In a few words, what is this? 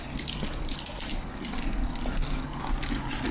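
footsteps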